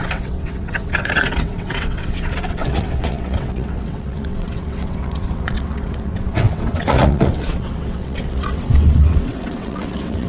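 Frozen-cake vending machine at work: clicks as it is paid and operated, then a loud clatter about six and a half seconds in and a dull thud near the end as the mechanism dispenses, over a steady low hum.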